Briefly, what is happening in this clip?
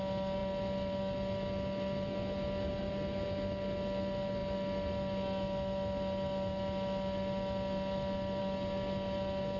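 Brushless electric motor and pusher propeller of an HK Bixler foam RC plane running at a steady cruising throttle: an even whine of several held tones over rushing wind noise on the onboard camera.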